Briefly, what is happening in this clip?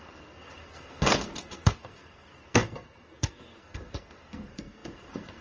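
Basketball bouncing off a hard court, a string of sharp single bounces at irregular intervals.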